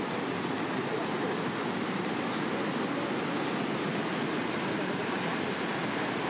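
Kali Gandaki River in flood: a wide torrent of fast water rushing steadily and loudly, with no let-up.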